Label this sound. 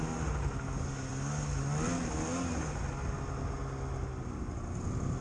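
snowmobile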